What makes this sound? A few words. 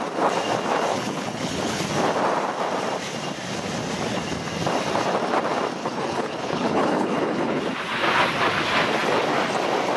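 jet aircraft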